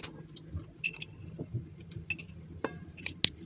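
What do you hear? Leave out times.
A metal spoon clinking against a glass jar and a stainless steel bowl while crushed walnuts are scooped into cake batter: a dozen or so light, unevenly spaced clicks.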